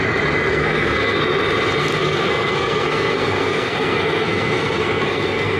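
Steady engine sound from a radio-controlled Mercedes Actros tipper truck, held at an even idle with no revving.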